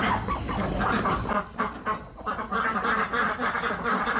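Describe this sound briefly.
Domestic ducks quacking on and on in a rapid, steady chatter.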